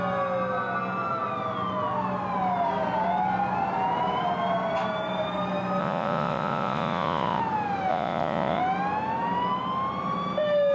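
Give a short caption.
Several fire truck sirens wailing at once, their rising and falling tones overlapping.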